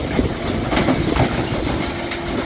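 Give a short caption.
Dennis Elite 6 refuse lorry at work: its engine and the Terberg bin lift's hydraulics run with a steady hum, among knocks and clatter from wheelie bins of glass, tins and plastic being tipped.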